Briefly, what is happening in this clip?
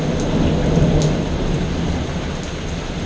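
Thunder rolling over steady rain.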